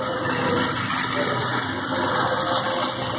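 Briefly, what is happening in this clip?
Jalebi batter frying in hot ghee in a wide pan, a steady sizzle.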